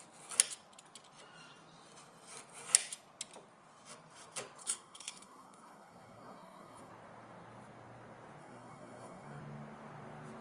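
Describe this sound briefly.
Hook-bladed utility knife scraping and gouging along a crack in a wooden panel, cleaning out the split for filling: irregular rasping strokes with scattered sharp clicks, two of them louder than the rest.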